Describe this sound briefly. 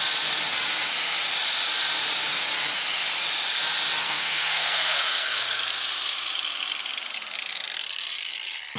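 Makita GA5030R angle grinder with a flap disc grinding the edge of a steel lawnmower blade: a loud, steady grinding hiss over the motor's whine.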